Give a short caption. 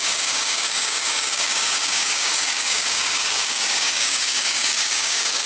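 Webeauty 5-in-1 hot-air styler with its round bristle brush attachment fitted, its high-speed motor running and blowing a steady hiss of air through the brush while it styles hair.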